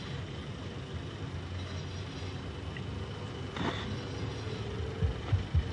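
A short scratchy hiss about three and a half seconds in as a wooden match flares to light a small candle, over a steady low hum and hiss, with a few low thumps near the end.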